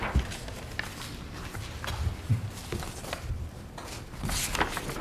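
Sheets of paper being handled and shuffled at a table: scattered light taps and knocks, and a brief rustle about four and a half seconds in.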